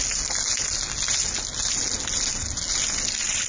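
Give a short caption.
Water from a garden hose spraying and splattering onto a freshly poured concrete foundation wall to wet it for curing.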